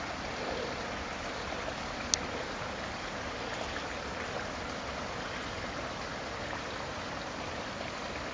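Steady rushing noise, even and unchanging, with one sharp click about two seconds in.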